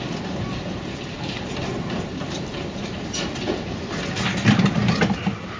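Caged mink moving about on wire mesh: irregular clicks, scrapes and light rattles of the cage wire, with a cluster of louder knocks about four to five seconds in.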